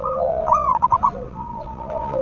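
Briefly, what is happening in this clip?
Zebra doves (perkutut) cooing: a steady run of short, rolling, staccato coo phrases, one after another, with calls at two pitches overlapping at times.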